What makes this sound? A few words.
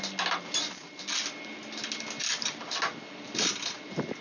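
machinery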